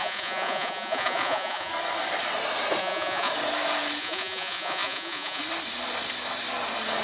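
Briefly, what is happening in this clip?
Steady hiss of a gas brazing torch's flame as it heats a bridge tube between the stays of a steel bicycle frame.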